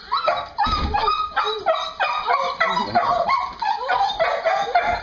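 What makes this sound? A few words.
dog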